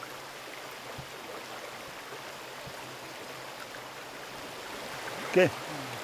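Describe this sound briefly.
Shallow rocky stream running over stones, a steady rush of water.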